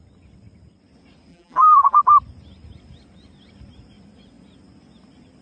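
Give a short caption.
Zebra dove (perkutut) cooing.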